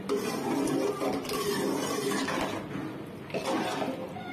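Metal ladle stirring thin, watery curry in a metal pot: liquid sloshing and the ladle scraping the pot, in a long spell and then a shorter one near the end.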